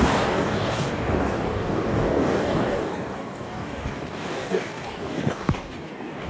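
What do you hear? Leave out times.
Ocean surf washing in around a wading angler, with wind buffeting the microphone.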